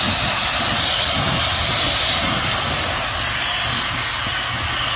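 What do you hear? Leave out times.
Handheld hair dryer running steadily, a constant rush of air.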